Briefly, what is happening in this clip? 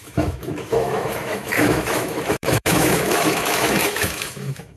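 Cardboard Lego set box being opened.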